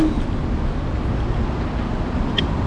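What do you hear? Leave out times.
City street sound from a moving electric scooter: a steady rumble of wind and road noise on the microphone with passing car traffic. A pitched whine rises and falls a few times.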